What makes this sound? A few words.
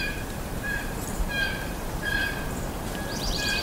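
animal call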